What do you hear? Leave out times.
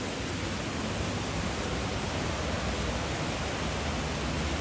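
Steady hiss of falling rain.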